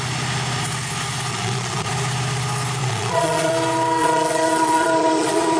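Indian Railways diesel locomotive throbbing low and steady as a freight train rolls past. About three seconds in, a diesel locomotive horn starts a long blast of several notes at once, held to the end.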